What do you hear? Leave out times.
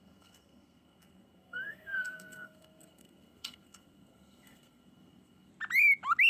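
Caged kaso-kaso songbird whistling.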